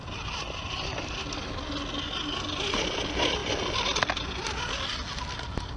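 Axial SCX10 RC rock crawler's electric motor and gears whining as it climbs over rocks, getting louder in the middle, with a few sharp clicks of tyres and chassis on stone near the end.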